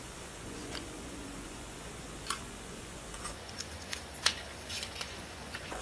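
Scattered small clicks and taps of hands handling a wooden-skewer model car chassis and fitting a small plastic servo, with a cluster of clicks near the end.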